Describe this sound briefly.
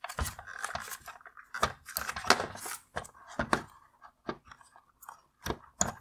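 Hard plastic clicking, creaking and crunching in irregular bursts as the AFS motor of a Porsche Taycan LED headlight is twisted to unlock it and worked out of its plastic bracket.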